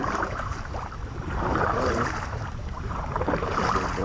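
Double-bladed kayak paddle strokes splashing into choppy lake water, alternating sides every couple of seconds, over a steady wind rumble on the microphone.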